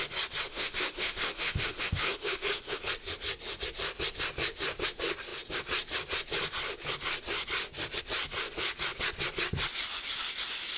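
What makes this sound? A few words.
brush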